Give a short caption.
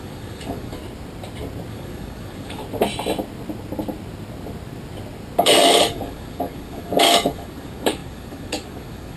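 Scattered clicks and knocks of hand work on a badminton racket stringing machine, as its clamps, strings and tools are handled.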